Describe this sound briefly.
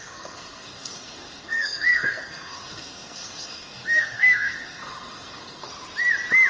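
Forest birdsong.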